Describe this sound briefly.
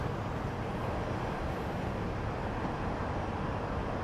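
Boeing 737-800's CFM56-7B turbofan engines running at low taxi power as the jet rolls by: a steady whooshing noise with a low hum underneath.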